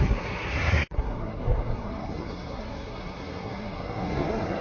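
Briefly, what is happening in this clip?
Small waves breaking and washing up a shingle beach, with wind buffeting the microphone.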